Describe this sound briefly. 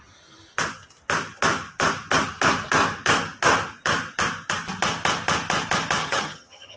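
Small hammer tapping repeatedly on a hard surface.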